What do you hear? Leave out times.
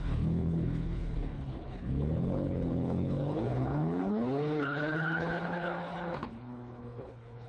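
A high-performance car engine accelerating hard, its pitch climbing in several pulls.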